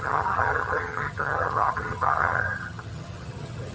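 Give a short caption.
Boat engine running with a steady low drone over water rushing in the churning wake.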